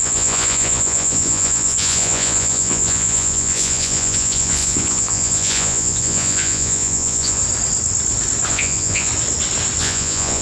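A cricket trilling without a break, a high, fast-pulsing trill, with a few faint crunches of footsteps on scattered debris.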